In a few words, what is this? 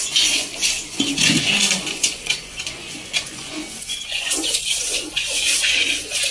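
cow milking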